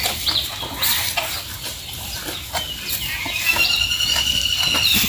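A rooster crows once, a long arched call of about a second and a half in the second half, with scattered short clicks and chirps around it.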